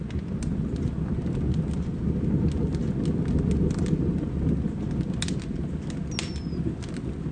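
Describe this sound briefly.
Freshly lit wood fire in the open firebox of a stone oven, crackling and popping with sharp snaps over a low, steady rumble of flames.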